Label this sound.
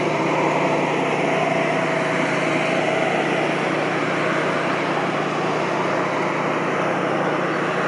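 engine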